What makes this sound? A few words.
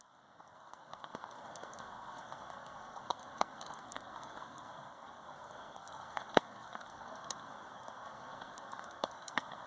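jet lighter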